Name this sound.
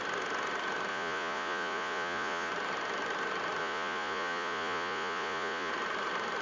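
drone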